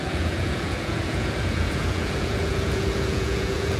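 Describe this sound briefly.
Buses and coaches running close by in street traffic: a steady low engine rumble.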